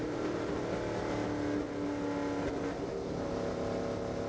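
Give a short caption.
Stock car's V8 engine running hard at racing speed, heard from inside the cockpit with road and wind noise. The engine note stays steady and loud, eases slightly.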